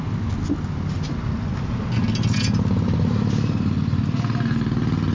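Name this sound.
vehicle engine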